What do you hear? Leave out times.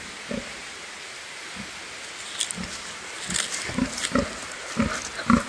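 A pig grunting.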